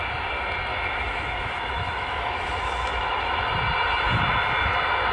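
Antonov An-124's four D-18T turbofan engines running at taxi power: a steady whine over a low rumble, growing a little louder about four seconds in.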